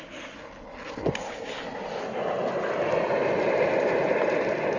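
Onions and carrots frying in a pan, a sizzle that swells over the first few seconds and then holds steady, with a single knock about a second in.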